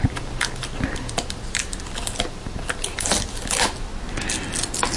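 Cardboard and paper packaging being handled: scattered small clicks, rustles and scrapes as in-ear monitors and their cable are worked out of a white cardboard box tray.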